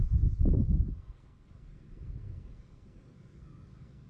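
Wind buffeting the microphone in loud, low gusts for about the first second, then dropping to a faint, steady outdoor background.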